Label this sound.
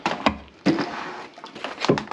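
hand tool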